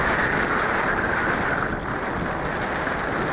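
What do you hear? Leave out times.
Wind rushing over the onboard microphone of a Skywalker 1900 RC plane, with the hum of its electric motor and propeller.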